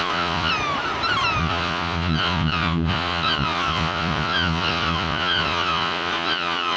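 A flock of gulls calling continuously, many short downward-sliding cries overlapping one another. A few low thumps come about two and a half seconds in.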